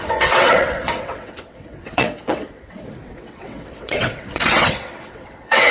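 Stick (arc) welding on a metal roof panel: several short crackling bursts, each about half a second, as tack welds are struck, with a couple of sharp metallic clicks between them.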